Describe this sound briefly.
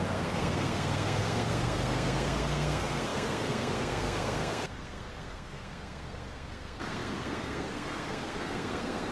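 Stream water rushing steadily over a rocky bed.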